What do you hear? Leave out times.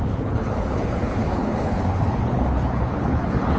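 Heavy interstate traffic passing close by.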